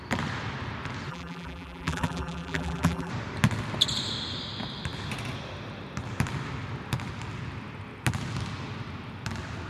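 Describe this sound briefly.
A basketball bouncing on a hardwood court, a long irregular run of sharp thuds that echo through a large empty arena, with short high squeaks from sneakers on the floor now and then.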